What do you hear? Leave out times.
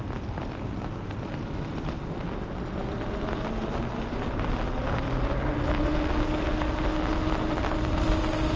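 Electric bike's drive motor whining in pitch with road speed.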